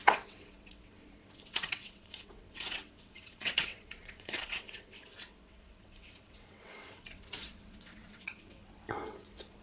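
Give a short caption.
Knife scraping scales off a large carp, starting at the tail.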